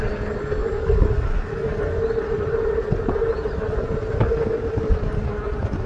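Electric bike riding along at a steady speed: the motor gives a steady whine, over an uneven low rumble of wind buffeting the microphone and tyre noise on the pavement, with a few light clicks about three and four seconds in.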